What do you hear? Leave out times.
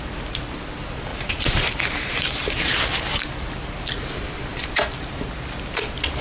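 Close-miked mouth sounds of eating: chewing with scattered sharp lip smacks and clicks, two of them much louder than the rest.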